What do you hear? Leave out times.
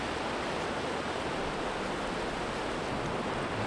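Surf breaking along a beach: a steady, even wash of wave noise.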